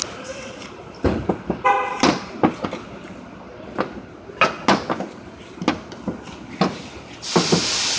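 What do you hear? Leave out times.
Irregular metal clanks and knocks from hand work on a car's front suspension parts, some strikes ringing briefly like struck steel.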